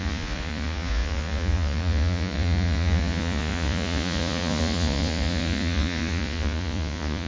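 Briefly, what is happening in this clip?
Road traffic on a slushy, snow-covered street, with wind rumbling on the microphone.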